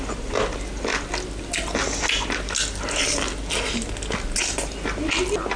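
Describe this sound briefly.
Close-miked eating sounds: a person biting and chewing chicken and biryani rice eaten by hand, with many short wet clicks and smacks of the mouth.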